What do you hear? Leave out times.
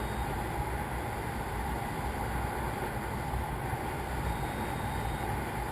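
Steady rushing noise picked up by the balloon capsule's onboard camera microphone at high altitude.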